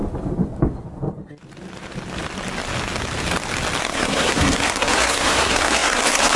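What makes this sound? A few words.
rain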